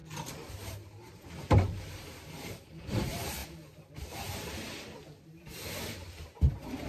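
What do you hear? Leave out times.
Broom and scraper working over the wooden boards of a chicken coop: scratchy sweeping and scraping strokes.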